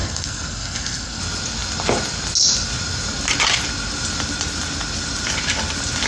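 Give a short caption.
Kitchen clatter of pots, pans and utensils being handled on a counter.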